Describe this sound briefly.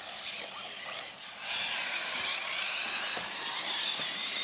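Radio-controlled cars driving on a dirt track: a high motor whine that rises and falls with the throttle over the rasp of tyres on loose dirt, with a few short knocks.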